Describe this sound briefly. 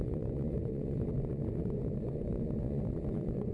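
Diamond DA40 light aircraft's piston engine and propeller running steadily, heard from inside the cockpit.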